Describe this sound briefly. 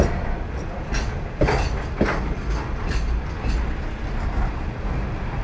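Freight train's container wagons rolling past on the rails: a steady low rumble with sharp, irregular clacks of the wheels over the rail joints.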